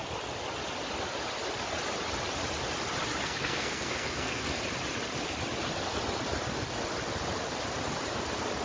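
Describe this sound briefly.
Rain-swollen river in flood, rushing steadily over and past a low concrete causeway with churning white water.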